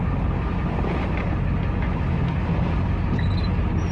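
Ford F350 Super Duty pickup running at low speed, heard from inside the cab as a steady low engine hum with road noise.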